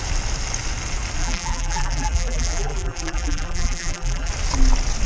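Shrimp in garlic butter with lemon juice sizzling faintly in a stainless steel frying pan, a steady light hiss over a low background rumble.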